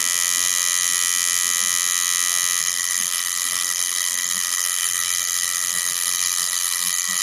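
Electric tattoo machine running steadily with a high-pitched buzz as its needle lines the skin.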